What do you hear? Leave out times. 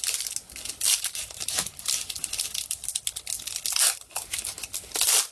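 Foil wrapper of a trading-card pack being torn open and crinkled in the hands: a dense, irregular run of crackling rustles.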